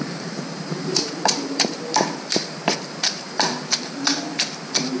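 A pestle pounding food in a mortar: a steady series of sharp knocks, about three a second, starting about a second in.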